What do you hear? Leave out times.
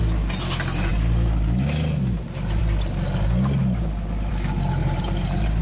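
Jeep Cherokee XJ engine idling steadily.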